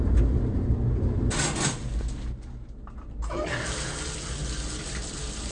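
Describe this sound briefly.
Clothes and the lid handled in a top-loading washing machine with scattered soft knocks.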